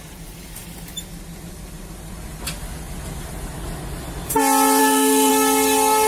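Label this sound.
locomotive horn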